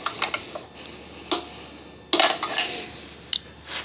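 Click-type torque wrench and hand tools on the up-pipe bolts: about ten scattered, sharp metallic clicks and clinks. The loudest come about one and a half seconds in and a little past two seconds in. The wrench's click marks each bolt reaching its set torque.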